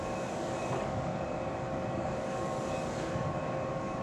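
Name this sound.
factory machinery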